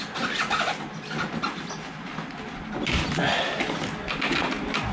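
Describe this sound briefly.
Scattered clicks and knocks of hands fitting large wheels onto an Arrma Kraton 6S RC truck and tightening the wheel nuts with a wrench.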